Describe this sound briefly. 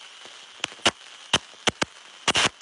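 Firecrackers and ground fireworks going off.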